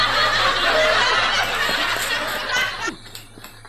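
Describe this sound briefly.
People laughing hard: quick rhythmic ha-ha laughter.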